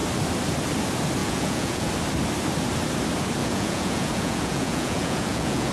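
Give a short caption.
Floodwater rushing in a swollen creek, a steady loud noise.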